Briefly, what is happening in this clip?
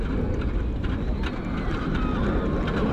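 Loud wind rushing and buffeting over the microphone on a moving roller coaster, a continuous heavy rumble, with faint wavering cries above it.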